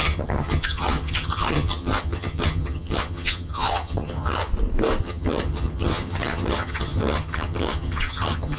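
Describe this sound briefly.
Close-miked chewing and mouth noises of a person eating rice and chicken stew by hand: an irregular, continuous run of smacks and clicks.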